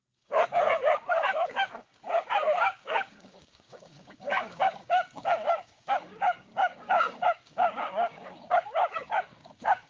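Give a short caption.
Several small dogs barking rapidly and continuously, overlapping yaps, excited barking at a python they have cornered.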